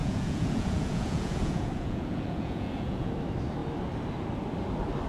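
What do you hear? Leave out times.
Pacific surf breaking on a sandy beach, with gusts of wind rumbling on the microphone.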